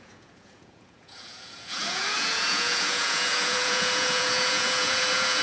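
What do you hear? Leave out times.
DeWalt cordless drill driving a self-drilling screw into a steel square tube.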